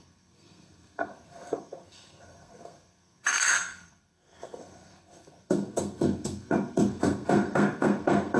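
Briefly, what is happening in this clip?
Wooden pestle pounding sesame seeds in a clay mortar. A few scattered knocks come first.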